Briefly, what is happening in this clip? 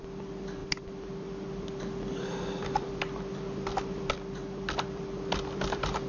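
Computer keyboard keys clicking as a password is typed.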